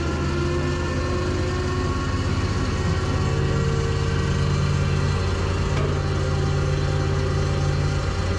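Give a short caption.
Engine running steadily.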